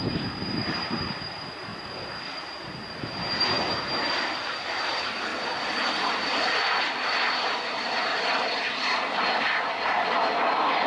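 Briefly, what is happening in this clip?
HondaJet business jet on its take-off roll and climb-out, its two over-the-wing GE Honda HF120 turbofans at take-off power.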